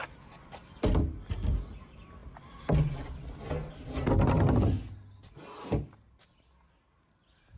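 A large wooden board handled and laid across metal sawhorses: a few separate knocks and thumps, with the loudest clattering cluster about three and a half seconds in.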